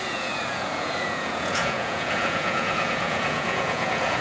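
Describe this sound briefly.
Super stock diesel 4WD pickup pulling truck's engine at full throttle under load.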